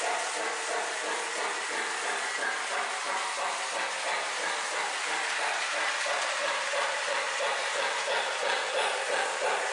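Lionel O-gauge toy train, a steam locomotive pulling freight cars, rolling on three-rail track: a steady rolling noise with fast clicking from the wheels.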